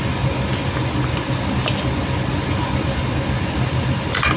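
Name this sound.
plastic toy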